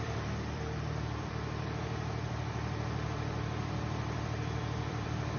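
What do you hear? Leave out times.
Hydraulic car-shell baler running steadily under load as it presses a scrapped car body.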